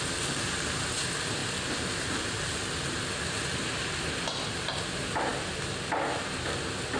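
King oyster mushroom, pork and pepper stir-fry sizzling steadily in a heated stainless steel dry pot, with a few sharper crackles in the second half.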